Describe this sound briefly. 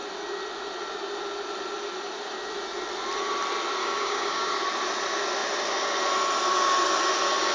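Belgian MS96 electric multiple unit on the move: a steady rushing run that grows louder throughout.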